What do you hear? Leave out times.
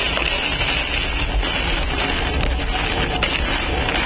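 Hurricane wind and driving rain blowing hard past the microphone, a dense steady rush with a few scattered faint ticks.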